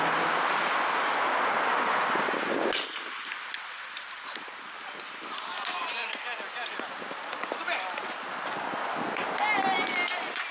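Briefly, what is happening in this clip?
Spectators' noise and chatter.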